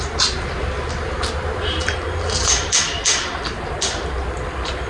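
Close-up eating sounds from a meal of spiced chicken heads and feet eaten by hand: chewing, with irregular wet clicks and smacks, over a steady low rumble.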